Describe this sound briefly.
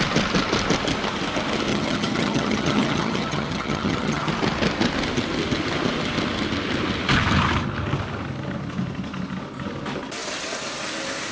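LEGO Power Functions toy trains running on plastic track, a steady motor and wheel noise that shifts in character as the shot changes, with a few short sharp knocks.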